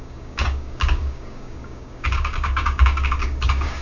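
Computer keyboard typing a password: two separate keystrokes in the first second, then a quick run of keystrokes from about halfway through until just before the end.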